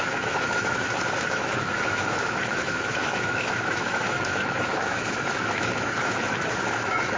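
Chicken pieces in a thick spiced tomato gravy simmering and bubbling in an aluminium pot, with a steady high tone in the background. The sound cuts out abruptly just before the end.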